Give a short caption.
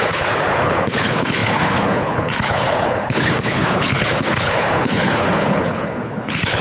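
Aerial firework shells bursting in a rapid, almost unbroken barrage of bangs, one after another with hardly a gap.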